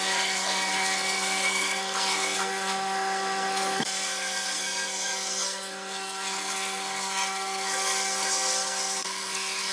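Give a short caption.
Band saw running, its blade cutting a curve through a thick wooden board: a steady motor hum under a cutting hiss that swells and fades several times as the board is fed and turned.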